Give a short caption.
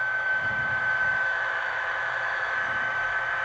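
HO scale SD40-2 model's LokSound Select decoder playing a diesel locomotive engine sound through its small onboard speaker at full default volume: a steady run of noise with a high whine held throughout.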